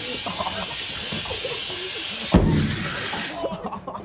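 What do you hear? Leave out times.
Steady hiss of air inflating a bicycle seat.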